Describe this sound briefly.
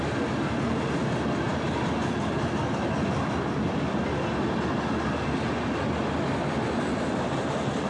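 Freight train passing close by.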